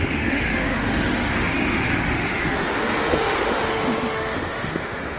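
Steady engine drone with a hum of several steady tones, fading somewhat over the last couple of seconds.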